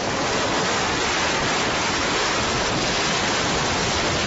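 Loud, steady wind noise buffeting the microphone, mixed with the rush of a sled sliding fast over packed snow.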